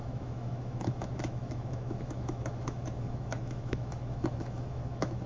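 Rabbit gnawing an applewood stick: quick, irregular crunching clicks of its teeth biting into the wood, about three or four a second, starting about a second in and stopping shortly before the end, over a steady low hum.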